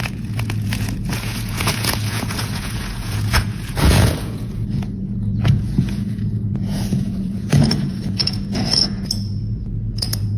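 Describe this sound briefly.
Unpacking and handling sounds: a knife blade scraping and slicing packing tape on a foil-wrapped parcel, with wrapping crinkling and a quick run of sharp clicks and taps.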